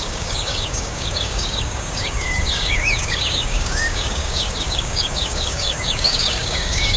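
Wild birds singing and chirping: many short, quick calls with a couple of long, high whistled notes, over a steady low rumble.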